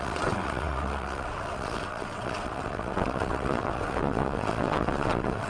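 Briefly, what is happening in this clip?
A vehicle driving, its engine running with a steady low hum under loud road noise and knocking rattles.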